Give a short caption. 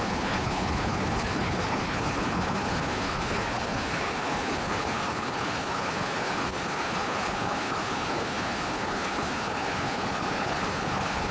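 Car driving at highway speed: steady, loud road and wind noise.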